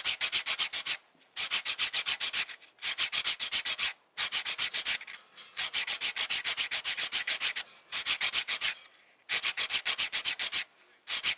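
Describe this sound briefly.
An olive wood bracelet being hand-sanded with sandpaper.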